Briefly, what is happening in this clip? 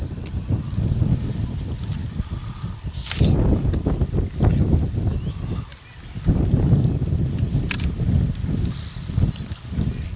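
Wind buffeting the microphone.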